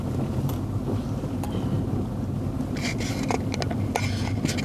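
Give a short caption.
Motorboat engine running with a steady, low drone.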